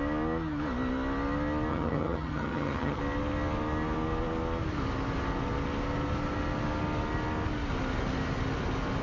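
Husqvarna Vitpilen 250's single-cylinder four-stroke engine at full throttle from a standstill, working up through the gears. The engine note climbs in pitch and drops back at four upshifts, with each climb longer and flatter in the higher gears. Wind rushes over the microphone.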